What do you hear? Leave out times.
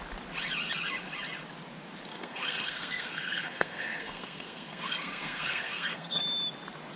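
A hooked channel catfish being reeled in to the bank.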